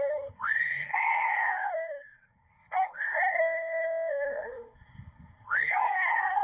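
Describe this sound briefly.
Small white shaggy dog howling.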